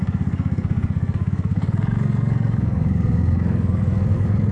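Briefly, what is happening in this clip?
Kymco People scooter's engine running at low riding speed.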